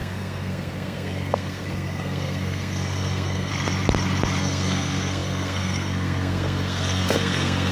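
Steady low mechanical hum from a distance, with a hiss that slowly grows louder. A few sharp clicks cut through it, the loudest two close together about halfway through.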